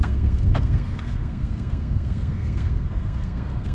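Footsteps of a person walking with two dogs on a wet paved path: a few light steps in the first second over a low, uneven rumble of wind on the microphone.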